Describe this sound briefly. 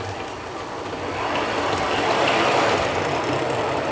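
Fleischmann H0 model ICE train running past on its track, a rattling whir of small wheels and motor that grows louder as it comes close.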